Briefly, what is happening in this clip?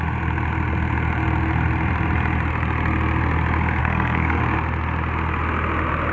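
Farm tractors' diesel engines running steadily while dragging levelling blades through loose sandy soil.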